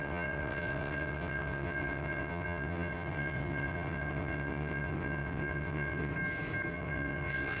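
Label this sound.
level crossing bell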